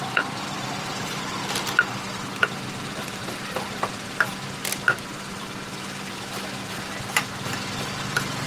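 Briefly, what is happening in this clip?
Scattered sharp clicks and knocks of utensils and containers being handled at a food stall.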